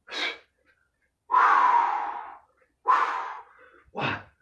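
A man breathing hard from exertion during a set of kettlebell lunges to press: four breaths, the longest a drawn-out breath about one and a half seconds in.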